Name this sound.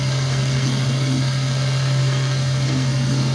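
laser engraver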